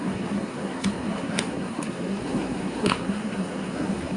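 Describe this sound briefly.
Fingers mixing rice and meat curry on a plate by hand: faint wet squishing with about ten small sharp clicks scattered irregularly through it.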